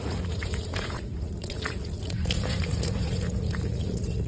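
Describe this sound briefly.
Water pouring and splashing over a soapy rubber car floor mat, rinsing off the foam, with scattered sharper splashes.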